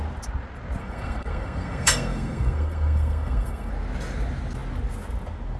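A single sharp metallic clink about two seconds in, from the ratchet strap's hardware being handled at a steel hand truck, over a steady low rumble.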